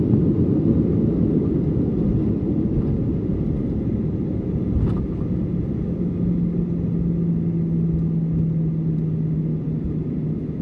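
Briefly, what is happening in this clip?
Cabin noise of a Boeing 737-800 after a night landing.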